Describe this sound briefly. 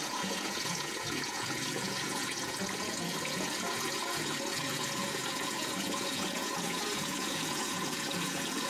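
Toilet cistern's float-ball fill valve refilling the tank: water jets from the valve outlet and splashes into the tank water with a steady rushing hiss.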